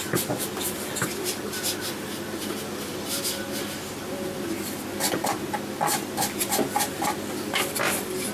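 Watercolour brush scratching lightly on watercolour paper, with a handful of light clicks and taps about halfway through.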